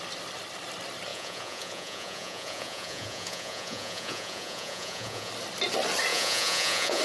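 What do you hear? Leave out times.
Onions, green chillies and cashews sautéing in oil in an aluminium pressure cooker, a steady sizzle.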